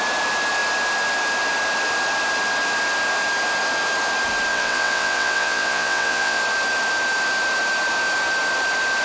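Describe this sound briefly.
Home-built miniature turbojet engine running steadily: a loud rush of exhaust under a high, steady turbine whine.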